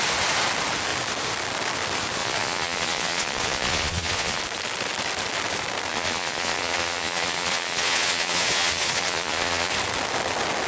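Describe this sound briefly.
Heavy, steady rain falling on a hut's corrugated iron roof and the surrounding bush, swelling and easing in waves.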